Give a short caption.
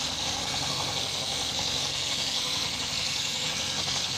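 Circular-saw sawmill running steadily while ripping a teak log lengthwise.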